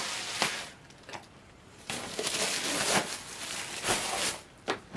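Paper and plastic gift wrapping rustling and crinkling as presents are handled. There is a burst in the first second, a short pause, then a longer stretch of crinkling, with a few light knocks near the end.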